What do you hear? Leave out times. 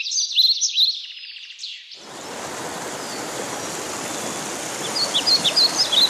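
Small birds singing in quick runs of short high chirps.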